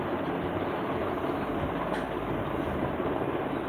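Steady rushing background noise with no speech in it, and a faint click about two seconds in.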